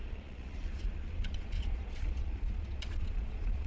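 Heavy rainstorm outside: a steady low rumble of wind and rain, with faint hiss and scattered short ticks.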